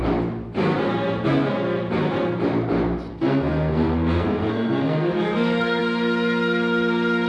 Im Konzert Saal der Zeche Carl. Der Klang des Basssaxophon Quartetts Deep Schrott bei einem Auftritt mit Applaus.
Inseide the concert hall of the venue Zeche Carl. The sound of the bass saxophone quartet Deep Schrott and applause.
Projekt - Stadtklang//: Hörorte - topographic field recordings and social ambiences
Essen, Germany, 10 May 2014